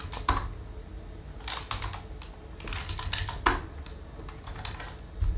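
Computer keyboard typing: scattered, irregular keystrokes as a line of CSS code is typed out.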